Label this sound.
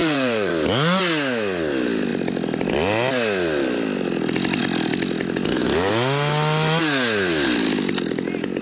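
chainsaw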